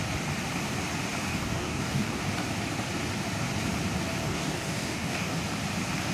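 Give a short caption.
Strong wind buffeting the microphone.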